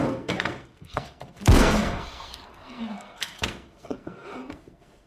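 Several heavy thumps and slams, sharp hits that each fade quickly, the loudest about one and a half seconds in and a smaller one a couple of seconds later.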